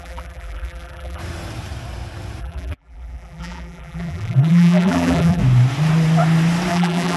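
Off-road vehicle engine running quietly, then, after an abrupt cut about two and a half seconds in, revving up loudly with a rising pitch, dipping briefly and holding at high revs while climbing.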